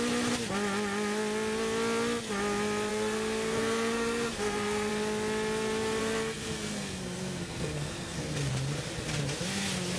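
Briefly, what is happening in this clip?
Sports 2000 racing car's four-cylinder engine heard on board.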